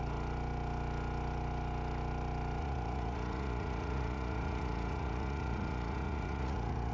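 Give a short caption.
Gas engine of a 25-ton Countyline log splitter running steadily while firewood is split.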